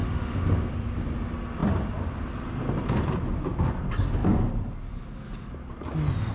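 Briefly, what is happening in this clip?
Plastic wheelie bins being wheeled over tarmac and paving, their wheels and lids rattling in an irregular clatter.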